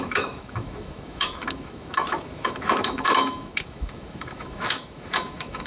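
Sharp metallic clicks and clinks at irregular intervals, some with a brief ring: steel hardware of a hydraulic top link knocking and being worked with a hand tool as it is fitted to a tractor's three-point hitch.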